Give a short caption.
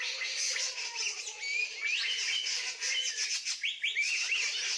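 A bird-lure call player, the 'mesin ATM' used for trapping birds, plays a dense, unbroken stream of small-bird chirps and chatter to draw birds down.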